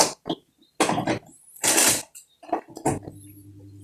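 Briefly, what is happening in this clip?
A run of short knocks and scuffs from someone moving about.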